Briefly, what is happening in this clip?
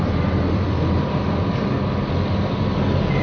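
Workshop machinery running steadily with a low hum and a few steady tones.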